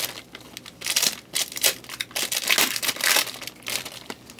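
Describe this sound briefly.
Stiff trading cards handled in stacks, slid and flicked through by hand.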